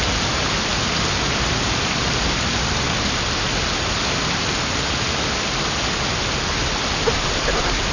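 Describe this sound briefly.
Steady heavy rain, an even hiss with no breaks.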